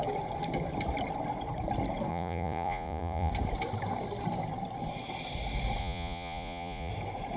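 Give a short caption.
Muffled underwater gurgling of scuba exhaust bubbles and regulator breathing, recorded underwater.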